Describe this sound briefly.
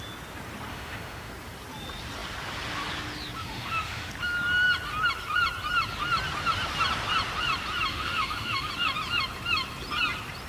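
Gull calling.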